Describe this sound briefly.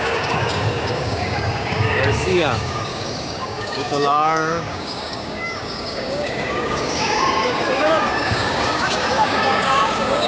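Basketball being dribbled on a hardwood gym court.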